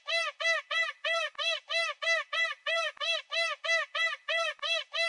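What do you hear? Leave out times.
Animal calls in three repeated runs.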